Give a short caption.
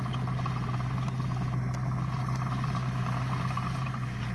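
Diesel engine of earthmoving machinery running steadily.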